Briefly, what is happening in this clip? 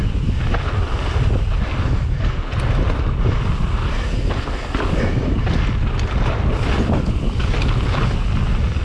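Wind buffeting a bike-mounted action camera's microphone at speed, over mountain bike tyres rolling on a gravel trail and the bike clattering over bumps.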